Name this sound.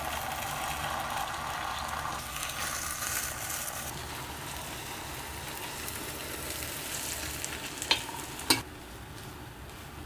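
frying egg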